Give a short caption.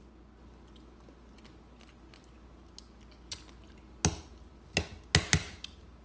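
Metal forks clicking against a ceramic plate and a plastic bowl while eating: faint taps.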